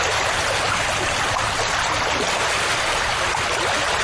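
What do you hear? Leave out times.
Small waves washing on a beach.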